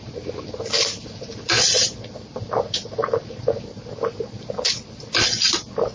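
Chopped peppers, onion and celery being tipped by hand into a pot of boiling chicken broth: irregular scrapes, patters and small splashes, the sharpest about one and a half seconds in and a longer rustling scrape near the end.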